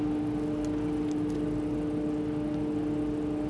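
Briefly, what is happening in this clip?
Detachable quad chairlift's station machinery running with a steady multi-tone hum over a low rumble, with a few faint clicks.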